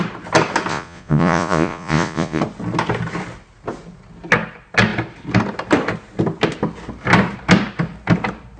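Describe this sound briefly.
Irregular knocks and clunks from a hollow plastic marine fuel tank being handled while a metal gravity-feed fitting is seated through its wall, some knocks ringing briefly in the tank.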